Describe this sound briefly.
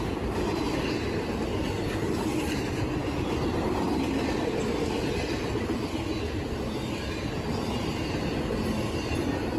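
CSX intermodal freight train passing at speed: a steady loud rumble and clatter of steel wheels on the rails as the trailer- and container-laden cars go by.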